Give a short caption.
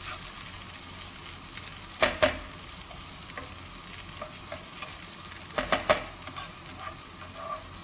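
Diced onion sizzling in olive oil in a frying pan as it softens, stirred with a utensil that scrapes and clicks against the pan.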